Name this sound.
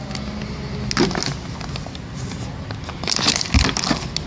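plastic bag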